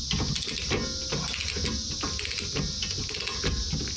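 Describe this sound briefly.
Click-type torque wrench ratcheting down a rear axle hub nut by hand, its pawl clicking in quick runs with each back-swing.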